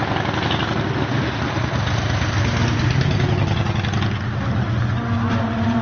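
Steady rumble of road traffic and engines, with a continuous noisy wash over a strong low hum. A steady pitched tone joins near the end.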